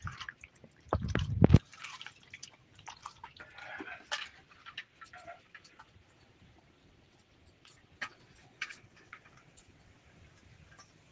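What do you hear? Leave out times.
Hands mixing raw chicken pieces in a yogurt, spice and mustard-oil marinade.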